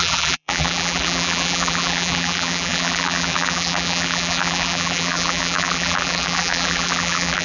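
Pork cutlets and sliced onions sizzling in a cast iron skillet: a steady, fine crackle. The sound cuts out for an instant just under half a second in, then carries on evenly.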